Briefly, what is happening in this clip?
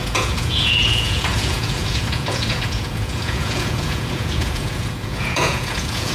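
Chicken wings frying in a fish-sauce and sugar glaze in a nonstick pan on low heat, sizzling while chopsticks turn the pieces and click against the pan.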